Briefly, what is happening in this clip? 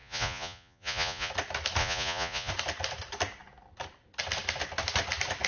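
Fast typing on a 1936 Dankers portable typewriter: a dense clatter of keys and type bars striking the platen. It pauses briefly a few times.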